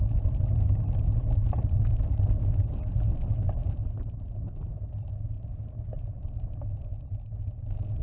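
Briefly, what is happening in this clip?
Road bike riding over cobblestones, heard through a camera shaken by the bike.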